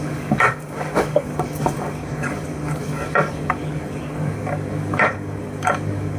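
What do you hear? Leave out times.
A few sharp clinks and taps of hands and stuffing against a large metal tray as the mixture is scooped out.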